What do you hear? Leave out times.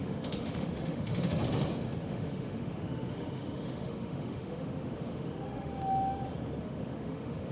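Inside a city bus in motion: its engine and drivetrain running.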